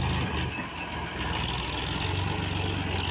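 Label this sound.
tractor engine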